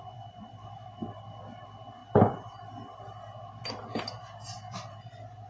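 A metal roller set down on a wooden workbench with one loud knock about two seconds in. A few light clicks and crinkles follow as a sheet of embossed aluminium foil tape is lifted off a mesh, over a steady low hum.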